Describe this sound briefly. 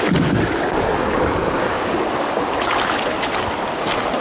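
Shallow creek water rushing steadily over a rocky riffle around a kayak.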